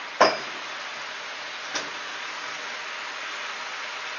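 Cabbage cooking in a frying pan with a little water, giving a steady sizzling hiss. A sharp click about half a second in and a fainter one about two seconds in.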